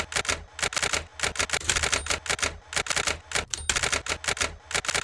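Typewriter keys clacking in a rapid, steady run of strikes as text is typed out.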